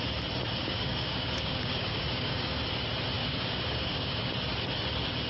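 Stopped diesel freight locomotive idling, a steady low engine rumble with a steady hiss above it and a couple of faint ticks.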